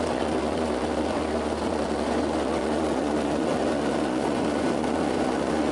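Steady cabin noise of a Boeing 737-700 in flight just after takeoff, heard from a seat over the wing: the CFM56-7B turbofan engines and the rushing airflow make an even drone, with a low steady hum beneath it.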